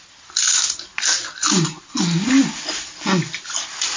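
Crisp raw napa cabbage stem being bitten and chewed, a run of sharp crunches. Short hummed voice sounds come between the bites.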